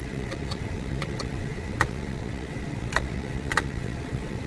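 Overhead map-light push-button switches in a car's roof console being pressed: several sharp clicks, the strongest about two seconds and three seconds in, the last a quick double click, over a steady low rumble.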